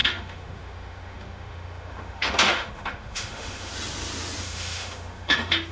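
Mini excavator's diesel engine running steadily while its steel bucket works a pile of gravel, with clanks and scraping from the bucket about two and a half seconds in and again near the end.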